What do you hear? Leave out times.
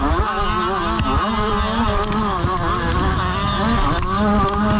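Motocross bike engine heard from on the bike, revving hard and rising and falling in pitch as the rider works the throttle and gears round the dirt track.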